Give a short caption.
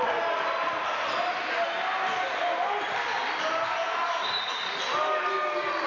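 Live basketball game sound: a basketball bouncing on the gym floor amid many overlapping voices of players and spectators, echoing in a large hall.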